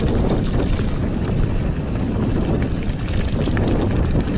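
Wind buffeting the action camera's microphone on a descending mountain bike, over the rumble of the tyres rolling on a rough dirt trail, with a few faint knocks from the bike.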